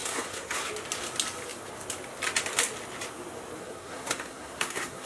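Water at a rolling boil in a wide pan of noodles: a steady bubbling hiss with irregular small pops and clicks throughout.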